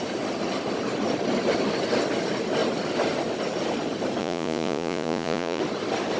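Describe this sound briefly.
R32 subway train running on the elevated steel structure of the J line overhead: a loud, steady noise of steel wheels on the el that holds throughout.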